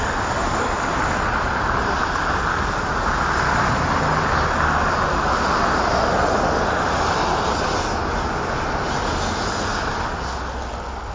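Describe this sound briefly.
Outdoor city ambience.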